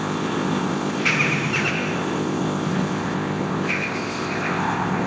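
Birds chirping in short bursts, a few times, over a steady outdoor background rumble.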